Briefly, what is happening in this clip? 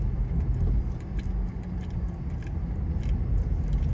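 Car driving.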